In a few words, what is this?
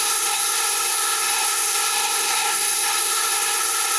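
rotary tool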